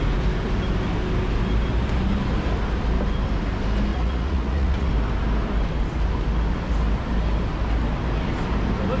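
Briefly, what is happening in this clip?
Busy city street ambience: a steady low rumble of traffic and vehicle engines with indistinct voices of people walking by.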